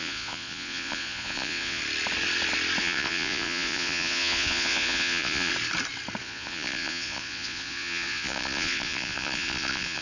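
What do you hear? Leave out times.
Yamaha TT-R125 dirt bike's single-cylinder four-stroke engine running on a trail ride, its pitch rising and falling with the throttle, with frequent knocks and rattles as the bike rides over rough ground.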